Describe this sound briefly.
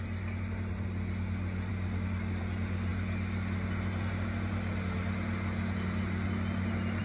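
Heavy diesel engine running steadily.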